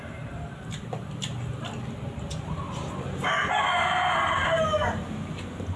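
A rooster crowing once, a single call of about a second and a half that starts nearly three and a half seconds in and ends on a falling note. It is the loudest sound here, well above the background.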